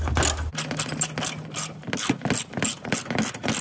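Hand socket ratchet clicking in quick repeated strokes, about four or five clicks a second, as the bolts of a sway bar bushing bracket are run in. A low hum cuts off about half a second in.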